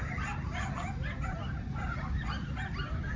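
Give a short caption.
Many dogs barking at once, a dense, continuous chorus of overlapping barks with no single dog standing out, over a steady low rumble.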